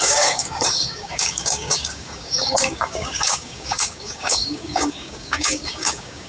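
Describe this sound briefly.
Close-up eating sounds of rice and spinach dal taken by hand.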